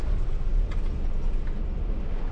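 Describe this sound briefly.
A four-wheel-drive vehicle driving along a rough sandy dirt track, heard from inside the cab: a steady engine drone with tyre and body rumble.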